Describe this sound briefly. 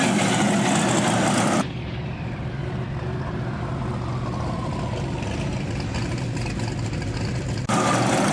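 Twin-turbo big-block Ford V8 of a Fox-body Mustang drag car revving hard and spinning its rear tyres in a burnout, with pitch glides both rising and falling. The sound changes abruptly several times as the footage cuts between shots.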